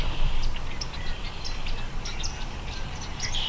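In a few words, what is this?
muzzleloader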